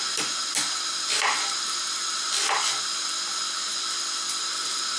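Kitchen knife cutting cucumber into chunks on a wooden cutting board: several sharp knocks of the blade meeting the board, mostly in the first three seconds, over a steady hiss.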